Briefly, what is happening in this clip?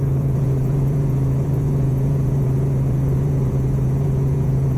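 Helicopter in flight: a loud, steady drone dominated by a strong low hum, with no change in pitch or level.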